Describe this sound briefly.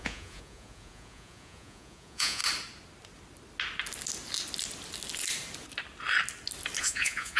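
Clear slime being squeezed and kneaded by hand, giving faint sticky clicks and squelches.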